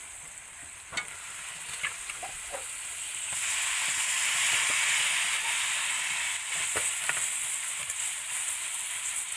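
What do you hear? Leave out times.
Raw chicken pieces going into hot oil and browned onion-spice masala in a pan, sizzling. Before that there are a few light clicks.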